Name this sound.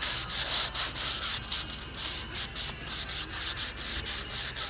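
rubbing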